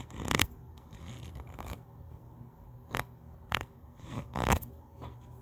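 Handling noise from a hand-held camera being moved about: a series of about six short rubs and scrapes against the microphone, the loudest about four and a half seconds in.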